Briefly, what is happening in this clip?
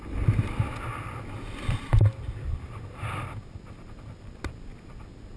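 Snowboard scraping across the snow as the rider slows.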